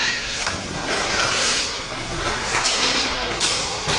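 Gym weight equipment being worked: a sharp metal clank, then short scraping, sliding noises about once a second.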